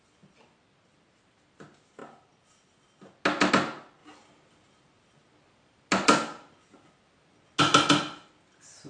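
Small bowls clinking against the Thermomix's stainless steel mixing bowl as dough ingredients are tipped in: a few light taps, then three loud clinks, each ringing briefly.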